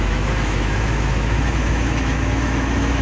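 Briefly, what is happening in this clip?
Diesel engine of a heavy dump truck running steadily under way, heard from inside the cab as a constant low rumble with road noise.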